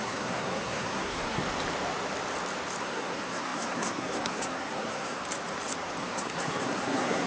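Steady rushing wind-and-sea noise, with a scatter of faint, crisp crackling clicks from about two seconds in as a small knife cuts into a whole fish behind its head to start a fillet.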